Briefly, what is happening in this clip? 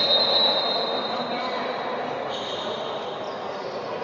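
Basketball shoes squeaking on the court: one long high squeal and a few shorter squeaks, over the hall's steady background of players' and spectators' voices.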